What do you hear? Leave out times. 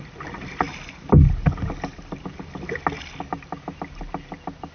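Kayak being paddled with a double-bladed paddle on calm water.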